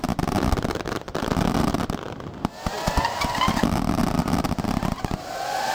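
Fireworks display: aerial shells bursting and crackling in quick succession over a continuous low rumble.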